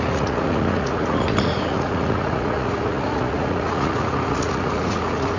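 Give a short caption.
A vehicle engine idling with a steady low drone and hiss, with a few faint ticks scattered through it.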